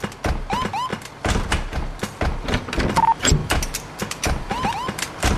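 A percussive beat built from recorded everyday sounds: a rhythm of sharp knocks, clicks and thuds, with two short rising chirps about half a second in and again near the end, and a brief beep a little past the middle.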